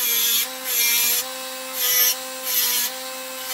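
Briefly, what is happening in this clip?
Handheld rotary tool with a small cut-off disc running with a steady whine, its disc repeatedly biting into the steel hammer head to cut decorative grooves. Each cut is a harsh burst of grinding.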